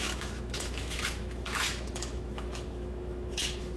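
Small plastic bags of resin diamond-painting drills crinkling and rustling as they are handled, in short irregular crackles, the sharpest about three and a half seconds in.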